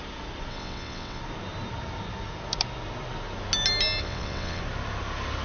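Steady low rumble of distant street traffic carried into the house, with a pair of short high clicks about two and a half seconds in and a quick run of short high-pitched beeps about a second later.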